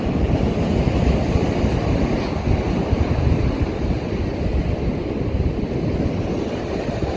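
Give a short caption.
Ocean surf breaking and washing up a sandy beach, with wind buffeting the microphone.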